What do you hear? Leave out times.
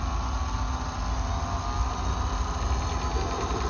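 Kingtech K45TP model turbine turboprop engine running.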